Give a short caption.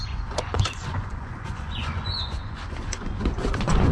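Footsteps crunching on gravel.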